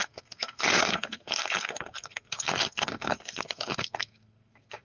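Foil wrapper of a trading card pack torn open and crinkled: a run of crackles and rustles, the loudest about a second in, dying away after about four seconds.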